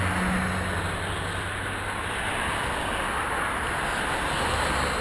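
Road traffic and steady rushing noise from riding along a busy road, with a vehicle engine hum that is strongest in the first second and then fades.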